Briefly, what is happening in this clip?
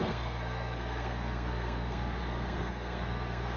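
Bus engine running with road noise, heard from inside the passenger cabin as it drives along.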